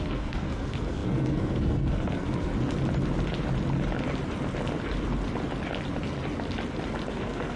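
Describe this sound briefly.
Steady heavy rain with many small drop clicks, and two low rolls of distant thunder.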